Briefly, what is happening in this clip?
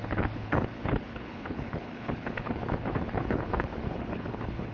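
Small duck boat under way, its motor's steady low hum weakening.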